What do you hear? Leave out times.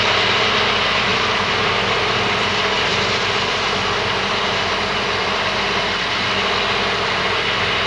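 Tractor engine and trailed Hesston forage harvester running steadily while cutting silage: a constant engine drone under a steady hiss.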